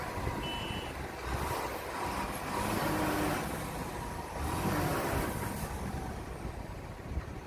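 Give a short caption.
Heavy vehicle engines running.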